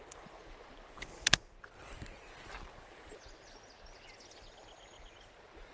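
River current washing over a shallow rocky bed, a steady even rush of water, with two sharp clicks close together about one and a half seconds in.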